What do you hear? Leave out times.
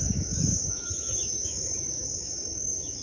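Outdoor ambience.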